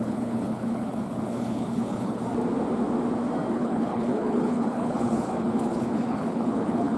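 JR Kyushu 783 series electric train standing at a station platform, humming steadily with a constant low drone. A few short higher tones come in during the second half.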